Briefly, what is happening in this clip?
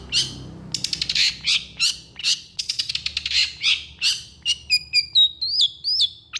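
Long-tailed shrike (pentet) singing loud, fast runs of rapid chattering notes mixed with short gliding whistles, in long bursts separated by brief pauses.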